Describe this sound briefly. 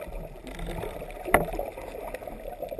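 Muffled water noise picked up through a camera's waterproof housing during a spearfishing dive.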